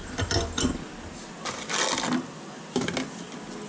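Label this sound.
wrench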